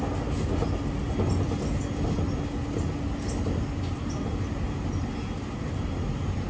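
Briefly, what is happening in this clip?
Electric train standing at a station: the car's onboard equipment hums steadily, with a low rumble and a couple of steady tones.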